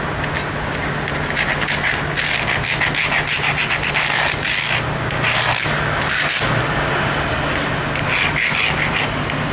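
A red pencil scratching in quick short strokes as it traces a knife template's outline onto a horn handle blank, with a pause about six and a half seconds in before a few more strokes. A steady low hum runs underneath.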